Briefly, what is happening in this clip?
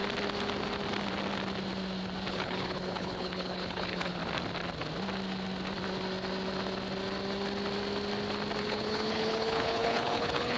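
Sport motorcycle engine pulling steadily at road speed.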